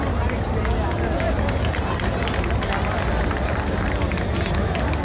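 A large audience chattering inside a circus tent, a dense hubbub of many voices over a steady low rumble, with scattered sharp clicks.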